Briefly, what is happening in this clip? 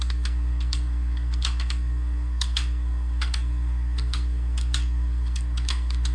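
Computer keyboard typing: irregular runs of key clicks as a short line of text is entered, over a steady low electrical hum.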